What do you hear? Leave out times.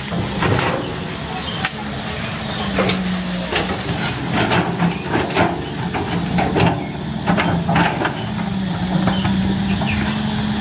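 CAT 320C hydraulic excavator's diesel engine working under load. Its pitch rises and falls as the boom and bucket move, with repeated sharp knocks and cracks throughout.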